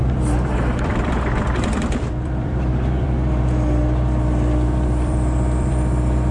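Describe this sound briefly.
Kubota KX057-4 mini excavator's diesel engine running steadily under hydraulic load.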